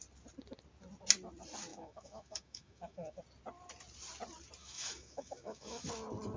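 Hens clucking in a coop while a shovel scrapes and scoops composted leaf litter and droppings into a bucket, with scattered scrapes and knocks, the sharpest about a second in. Near the end a hen gives a longer, held call.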